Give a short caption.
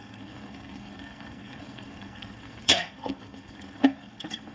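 Wooden spatula stirring bottle gourd and chicken curry in an aluminium pot, knocking and scraping against the pot at irregular moments over a steady simmering sizzle.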